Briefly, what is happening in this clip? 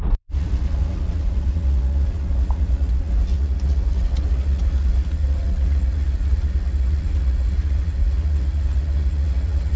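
Car engine running with road and wind noise, heard from inside an open-top car on the move.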